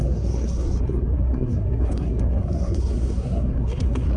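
Steady low rumble inside a parked car's cabin, with a few faint clicks and brief rustles over it.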